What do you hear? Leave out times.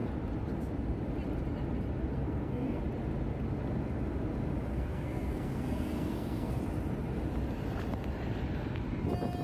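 Steady rumble of road and wind noise from a vehicle driving along a highway.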